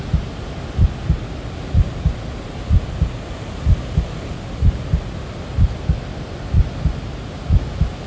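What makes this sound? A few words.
footsteps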